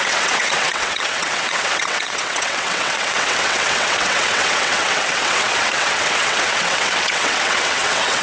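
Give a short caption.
Beef and onion simmering in a frying pan over a charcoal grill, a steady sizzling hiss.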